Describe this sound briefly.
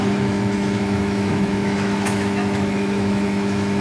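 Steady electrical hum made of several constant low tones, over faint background noise with a few small scattered clicks.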